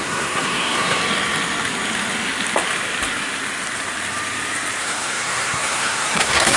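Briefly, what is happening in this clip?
Bachmann HO scale EMD F7 model locomotive pulling its freight cars around plastic track.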